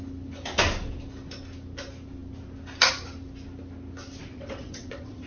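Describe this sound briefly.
Irregular sharp plastic clicks and clacks as a knockout tab on a recessed light's plastic junction box is worked loose with pliers.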